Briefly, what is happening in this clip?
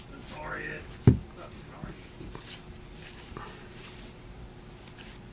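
A stack of 2018 Topps Heritage baseball cards being sorted through by hand, cards slid off one pile onto another with soft, frequent flicks and rustles, over a steady low hum. A single sharp knock.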